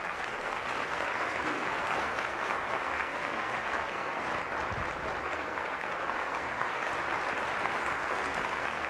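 An audience applauding, a steady round of many hands clapping.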